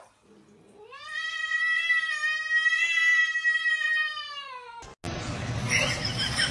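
A cat's long drawn-out yowl lasting about four seconds, rising in pitch at the start, holding, then falling away at the end. It breaks off suddenly into a louder, noisier stretch.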